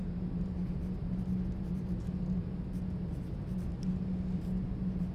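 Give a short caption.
Steady low drone with a rough, scratchy texture and a few faint ticks.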